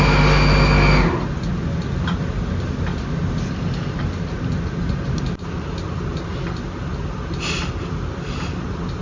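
A machine's steady hum with a high whine cuts off suddenly about one and a half seconds in, leaving a faint low room hum with a few small handling ticks.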